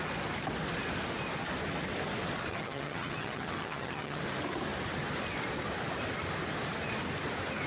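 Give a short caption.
Steady hiss of water, with a few faint clicks and knocks scattered through.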